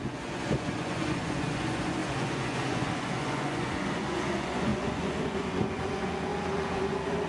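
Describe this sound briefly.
Hidromek HMK 102B backhoe loaders' diesel engines running as the machines drive, a steady loud engine drone whose pitch rises and falls slightly.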